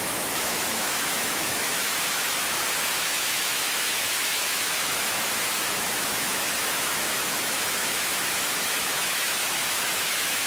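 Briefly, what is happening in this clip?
Freefall wind rush on the camera's microphone, a loud steady hiss.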